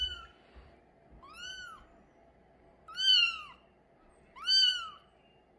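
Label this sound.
kitten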